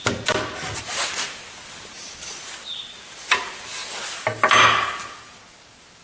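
Steel combination wrench on the nut of a half-inch carriage bolt through a timber joint, giving a few light metal clicks as it is turned, then a louder knock about four and a half seconds in as the wrench is set down on the wood.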